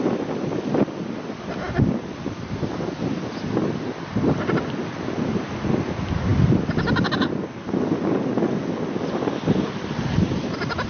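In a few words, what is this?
wind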